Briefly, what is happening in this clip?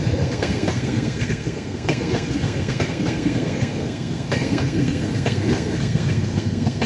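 Indian Railways express train passing at speed, coach wheels clattering steadily over the rail joints.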